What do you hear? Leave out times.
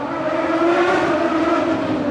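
Grand Prix racing car engines revving high at speed. The engine pitch dips and climbs again several times, with the sound swelling loud and easing off in waves.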